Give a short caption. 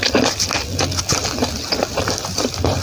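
Close-miked eating of an egg roll with an instant-noodle filling: a steady run of wet chewing clicks, bites and soft crunches.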